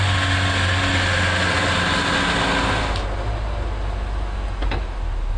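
SUV engine running as it drives slowly through deep snow, a steady low hum under a broad hiss of tyres and snow. The hiss drops away about three seconds in, leaving a quieter engine hum, and there is one short click near the end.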